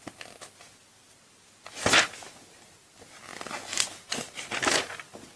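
Paper rustling as magazine pages are handled and turned: one sharp rustle about one and a half seconds in, then a run of softer rustles.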